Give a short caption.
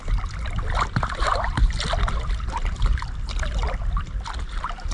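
Wind rumbling on the microphone with water lapping against a small inflatable boat, and scattered light clicks as a baitcasting reel is cranked to retrieve a spinnerbait.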